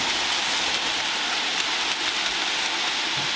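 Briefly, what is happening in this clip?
Model trains running on a layout.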